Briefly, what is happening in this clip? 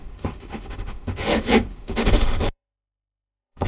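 Marker pen scratching on a drawing surface in a quick run of short strokes, as of letters being written.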